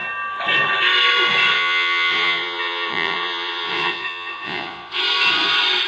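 Lionel Legacy Santa Fe Blue Goose 4-8-4 O-gauge locomotive's onboard sound system playing steady steam chuffs, about two a second, as the engine pulls away. A long steam whistle blows over the chuffing, breaks off about five seconds in and sounds again at once.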